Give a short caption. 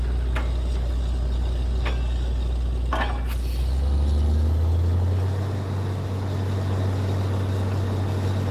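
Truck-mounted borewell drilling rig running with a steady heavy engine drone and a few metallic clanks.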